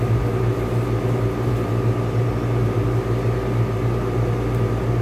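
Steady background hum with a low drone and a few higher steady tones, unchanging throughout, of the kind a running fan or small appliance makes.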